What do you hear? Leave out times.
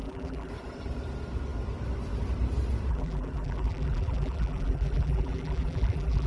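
Low diesel-train engine rumble heard from aboard a slowly rolling train, growing steadily louder as the train gathers pace.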